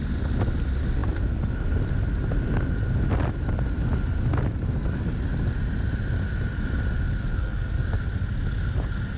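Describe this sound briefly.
Steady wind rush over the camera microphone on a Honda NC750X motorcycle cruising at an even speed, over the bike's parallel-twin engine.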